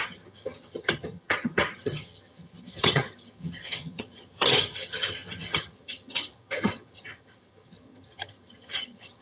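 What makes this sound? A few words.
handling noise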